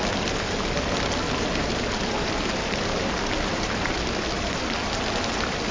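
Steady rain-like hiss of a diving pool's surface sprinkler spraying the water, with the arena otherwise hushed.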